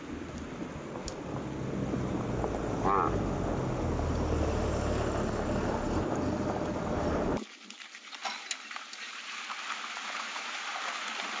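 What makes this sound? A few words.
pouring water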